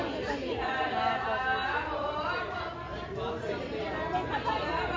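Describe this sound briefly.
Many people talking at once: the overlapping chatter of a crowd of seated and standing guests, with no one voice standing out.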